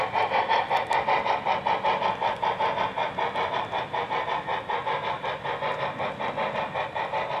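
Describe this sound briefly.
Model PRR T1 steam locomotive's sound system chuffing in a rapid, even beat and slowly fading as the train pulls away.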